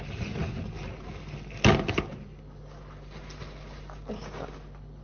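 Objects being handled and set down: a short rustle, then a quick clatter of a few sharp knocks about two seconds in, over a steady low electrical hum.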